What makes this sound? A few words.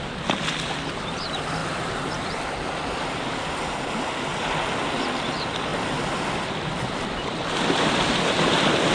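ocean waves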